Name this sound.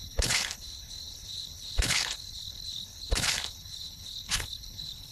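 rooster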